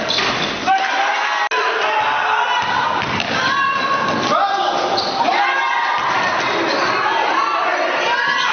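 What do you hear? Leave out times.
A basketball being bounced and players' voices echoing in a gym during a game.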